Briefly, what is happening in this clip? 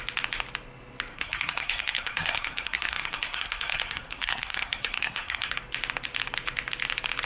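Typing on a Wuque Studios Mammoth 75 mechanical keyboard: Epsilon switches lubed with 205g0 on a polycarbonate plate, GMK Hennessey keycaps, OwlStabs stabilizers, case and plate foam but no PE foam.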